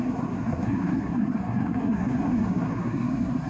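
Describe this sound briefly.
Underwater ambience in a bathtub: a steady, muffled low rumble of moving water as heard with the ears below the surface.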